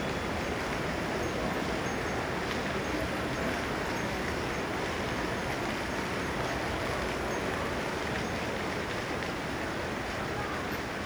Glockenturm, Salzburg, Österreich - Glockenspiel
Zuerst hören wir zwei Kirchenglocken 11 Uhr schlagen. Dann das Glockenspiel.